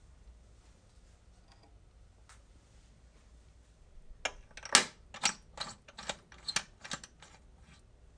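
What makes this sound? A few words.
hand tool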